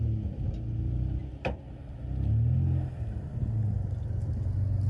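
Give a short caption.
Nissan Frontier pickup's V6 engine pulling at low speed through a trail divot.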